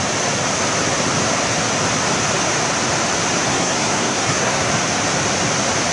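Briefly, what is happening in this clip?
Steady rush of a small waterfall on the Rufabgo stream pouring down rock.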